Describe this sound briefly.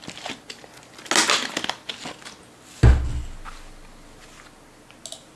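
A quiet room with scattered small clicks and desk-handling noises.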